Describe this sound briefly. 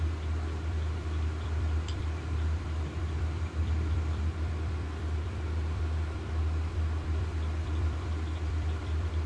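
A steady low hum with fainter steady tones above it, unchanging throughout.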